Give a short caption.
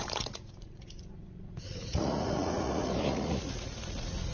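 A car tyre crushing shiny Christmas bell ornaments.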